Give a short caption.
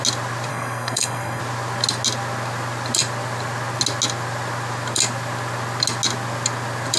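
Wooden grasshopper escapement clock ticking.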